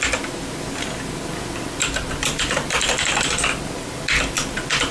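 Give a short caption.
Typing on a computer keyboard: irregular groups of keystrokes.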